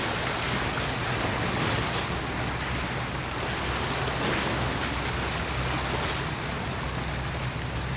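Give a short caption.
Steady wash of wind on the microphone and choppy water, over a low, even drone of ship engines.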